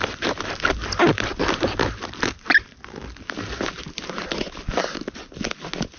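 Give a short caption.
Knife cutting, scraping and prying into a rotten birch log: birch bark tearing and crumbly rotten wood crunching, in irregular bursts of scrapes and cracks.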